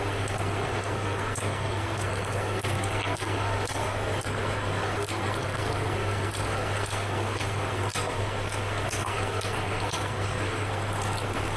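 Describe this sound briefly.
Close-up eating sounds: a hand mixing rice with chicken curry on a steel plate makes soft wet squishing, with chewing and scattered sharp clicks throughout.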